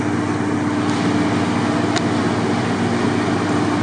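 Steady motor drone, with a single light click about two seconds in.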